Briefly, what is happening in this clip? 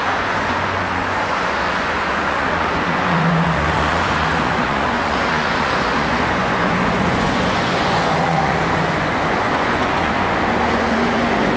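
Steady road traffic.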